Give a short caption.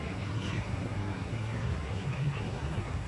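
Outdoor ambience.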